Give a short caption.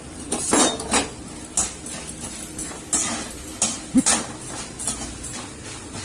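Perforated metal skimmer scraping and clinking against a metal kadai in irregular strokes, stirring flattened rice as it fries in a little oil.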